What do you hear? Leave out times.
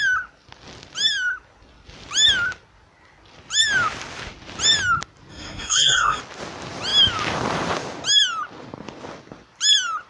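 A tiny kitten mewing over and over.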